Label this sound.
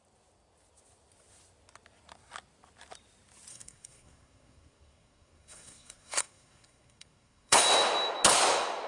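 pistol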